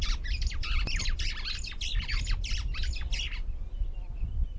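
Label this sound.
hornbill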